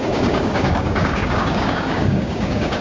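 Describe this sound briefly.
Two GWR Castle class 4-6-0 steam locomotives working hard up a steep bank, their exhaust beats mixed with the clatter of the coaches' wheels on the rail joints, heard from an open carriage window.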